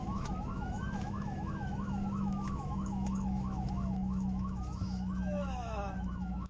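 Fire engine sirens heard from inside the crew cab: one fast rising-and-falling yelp repeating several times a second, and a second, slower wail sweeping up and down over a few seconds, over the steady drone of the truck's engine. Near the end the sound drops sharply and the engine drone fades.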